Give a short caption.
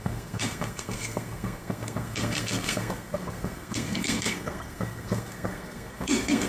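Pizza-cutter wheel cutting soft chhena dough on a steel plate: light clicks and taps of the metal wheel on the plate, with a few short scrapes.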